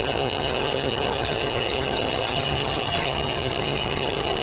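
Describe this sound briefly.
Battery-powered toy train running around its plastic track: a steady whir of the small electric motor and gears, its pitch wavering slowly up and down.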